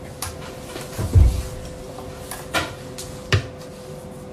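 A few light knocks and handling thumps over a faint steady hum; the heaviest, dull thump comes about one and a half seconds in.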